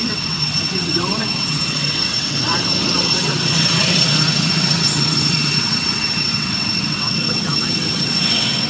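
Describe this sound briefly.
Outdoor background ambience: a steady low rumble with two thin, steady high-pitched tones over it and faint indistinct voices.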